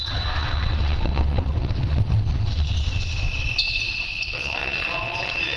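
Basketballs bouncing on a court, with voices in the background and a steady high-pitched tone through the second half.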